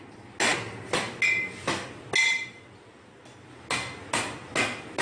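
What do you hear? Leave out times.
Large knife hacking at a singed beef trotter on a stone floor to knock the hard hoof off.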